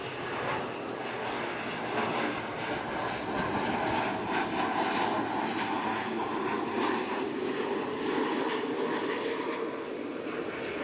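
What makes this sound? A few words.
turboprop aircraft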